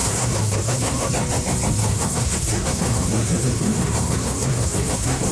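A locomotive running with a fast, even, rhythmic chugging at a steady level.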